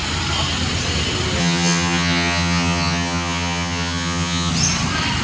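Busy street background noise: a steady low traffic rumble with indistinct voices in the mix.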